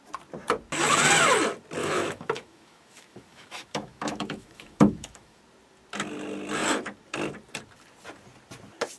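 Handheld electric drill driving screws through a wooden batten into the van's ceiling beams, in two short runs, about a second in and about six seconds in, its motor pitch rising and falling with the trigger. A sharp knock and smaller clicks and rubs of the board and wood come between the runs.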